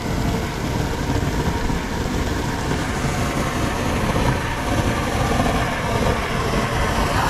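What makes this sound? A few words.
geyser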